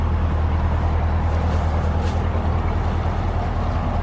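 Canal narrowboat's diesel engine chugging steadily as the boat moves off along the canal, a low, even, rapidly pulsing engine note.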